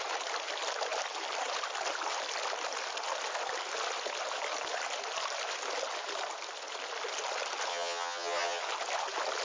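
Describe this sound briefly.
Small stream of water at a pond pouring and trickling steadily, a continuous even rush of running water.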